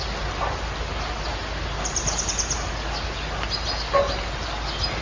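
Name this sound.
waterfall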